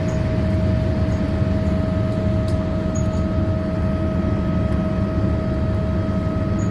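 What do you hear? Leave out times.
Boeing 787 jet engines at takeoff thrust heard from inside the passenger cabin: a steady roar with a constant high whine, easing slightly as the airliner lifts off and climbs out.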